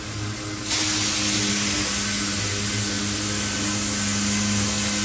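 Pneumatic random orbital sander switched on about half a second in, then running steadily with a loud hiss of exhaust air as it sands the paint off a pickup's roof.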